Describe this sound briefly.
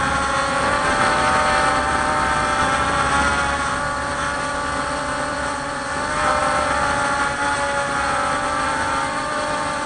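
Walkera Scout X4 quadcopter's electric motors and propellers whining steadily in flight, close to the onboard camera's microphone, the pitch wavering gently up and down as the motors change speed.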